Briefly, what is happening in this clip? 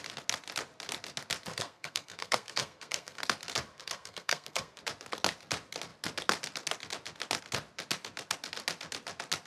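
Irish dancers' shoes clicking and tapping rapidly and rhythmically on a stage, several dancers in step.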